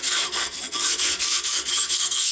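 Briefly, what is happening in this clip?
Steel scissor blade rubbed on a sharpening stone in rapid back-and-forth strokes, a steady gritty rasping.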